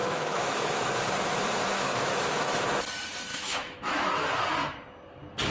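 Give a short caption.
Tube laser cutting machine cutting a steel U-channel: a loud steady hiss from the cutting head's gas jet as it cuts, starting and stopping in several bursts.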